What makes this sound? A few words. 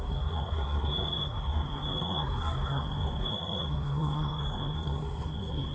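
insect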